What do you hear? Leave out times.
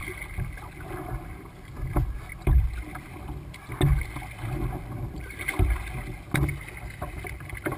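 Kayak being paddled.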